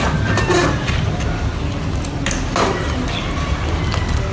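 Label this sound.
ladle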